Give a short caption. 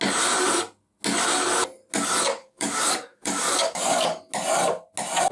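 Hand filing on thin steel sheet-metal parts.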